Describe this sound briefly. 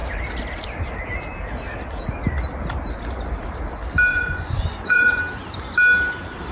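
Birds chirping.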